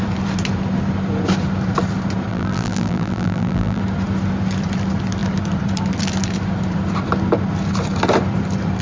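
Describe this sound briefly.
Work sounds at a crepe stand: light scattered clicks and crackles over a steady electrical hum.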